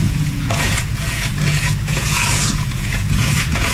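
Silicone spatula working thick honey cookie dough against the sides of a stainless steel bowl: faint, repeated scraping strokes.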